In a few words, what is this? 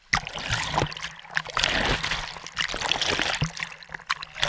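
water splash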